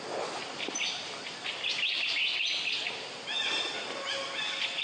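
High-pitched animal chattering calls in rapid runs, starting about half a second in and loudest around the middle.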